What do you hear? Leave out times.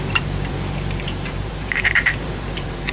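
Eggshell being handled as an egg is separated by hand over a glass bowl: a scatter of faint, short cracks and clicks of shell.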